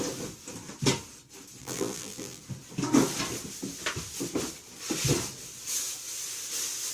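Handling noise from a water heater being unwrapped and set down: a plastic bag crackling and rustling, with several sharp knocks of the unit's metal case against the counter and cardboard.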